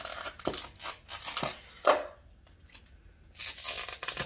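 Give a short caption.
Food packaging being torn and rustled in short spells.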